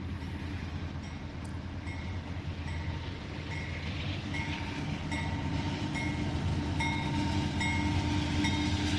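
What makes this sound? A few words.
freight train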